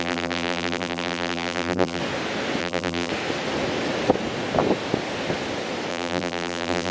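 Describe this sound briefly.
Heavy surf breaking and washing in, a steady wash of white water.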